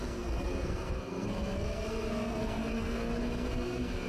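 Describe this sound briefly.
Mazda MX-5 race car's four-cylinder engine heard from inside the car, accelerating hard through the gears: the engine note climbs steeply and drops back at each gear change. Loud wind and road noise run underneath.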